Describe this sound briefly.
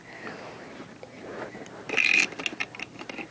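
Plastic Lego pieces being handled: a run of small clicks and rattles.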